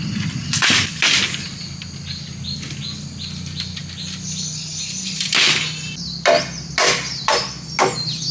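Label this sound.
bamboo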